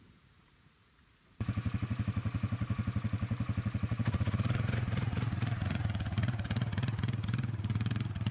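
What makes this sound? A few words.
ATV engine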